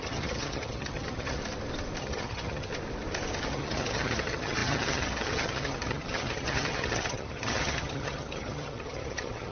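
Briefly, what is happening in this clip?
Steady road rumble of a car driving.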